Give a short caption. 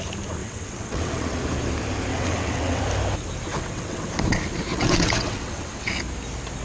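Low rumble of wind and handling on a body-mounted camera's microphone as a baitcasting rod and reel are handled.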